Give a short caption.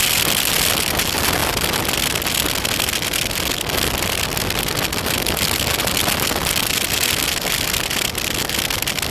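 BMW F800GS adventure motorcycle underway, heard as steady wind rushing over the microphone with the engine and road noise underneath.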